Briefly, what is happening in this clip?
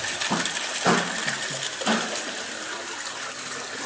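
Soybean washing machine discharging a steady rush of water and wet soybeans from its outlet chute into a plastic basin.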